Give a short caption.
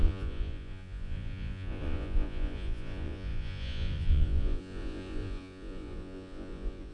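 Wind rushing and buffeting over the camera microphone while skiing downhill.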